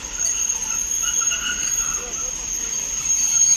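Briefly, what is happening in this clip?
Freight train of open coal wagons rolling slowly, with a steady high-pitched squeal from the wheels over a low rumble.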